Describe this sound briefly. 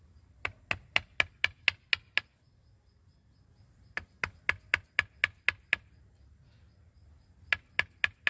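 Wooden mallet rapping a wood chisel into the trunk wood of a Wrightia religiosa bonsai.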